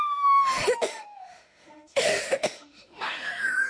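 A person coughing: two harsh coughs, about one and two seconds in, after a high-pitched voice that slides down in pitch at the start.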